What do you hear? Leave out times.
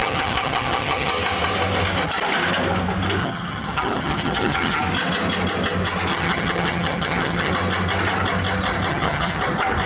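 Komatsu PC200 excavator's diesel engine running under load, with the rapid rhythmic pounding of a hydraulic rock breaker chiselling limestone.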